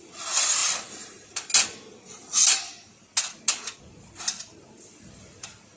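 Two short hisses from a handheld fiber laser welding gun firing brief tack welds on thin steel sheet, mixed with a handful of light metallic clicks and clinks as the steel plates are shifted and set against each other.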